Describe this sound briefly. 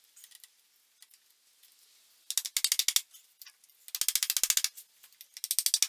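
Bursts of rapid tapping and rattling as the wooden joints of a carved oak chair are knocked and worked loose, with quiet gaps between them.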